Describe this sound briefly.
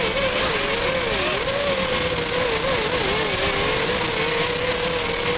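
Eachine Racer 250 quadcopter's brushless motors and propellers whining in flight, the pitch wavering up and down constantly with throttle changes. Heard through the quad's onboard microphone over the analog video link, with hiss and a steady high-pitched tone underneath.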